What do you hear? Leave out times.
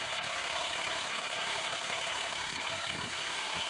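International A350 9.3-litre inline-six turbo diesel of a dump truck idling steadily, with a steady whine held over the engine sound.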